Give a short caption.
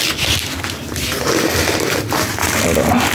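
Plastic commissary food packets crinkling and rustling as they are handled and stacked on a shelf.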